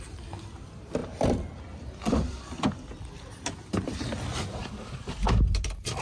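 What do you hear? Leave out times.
Suzuki Swift hatchback being loaded and boarded: a string of sharp knocks and thuds of a bag set on the rear seat and doors shutting.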